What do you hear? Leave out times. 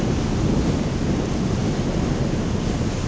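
Wind buffeting the microphone in a loud, steady rumbling rush, with no distinct events.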